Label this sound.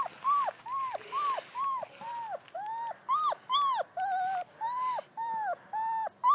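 puppy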